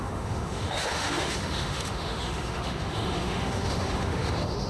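Lake water sloshing and splashing as a wading angler handles a carp sling in the water, with a louder splash about a second in. Birds chirp faintly.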